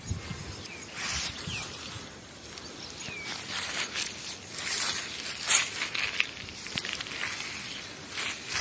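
Footsteps in dry grass and weeds, with vegetation rustling against the walker in irregular soft bursts.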